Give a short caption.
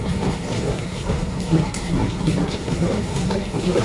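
Electric stone wet grinder running with a steady hum, its steel drum turning under the stone roller as it grinds thick ripe red chilli and tamarind chutney paste.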